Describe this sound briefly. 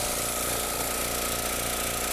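Electric vacuum pump running steadily with a low, evenly pulsing hum, pulling a vacuum on a small chamber to degas mixed epoxy; the chamber is holding about 29 inches of mercury with no leak.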